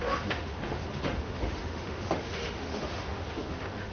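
Room noise in a crowded meeting room: a steady low hum with scattered knocks and shuffles as people move about, including footsteps of someone walking up to the microphone.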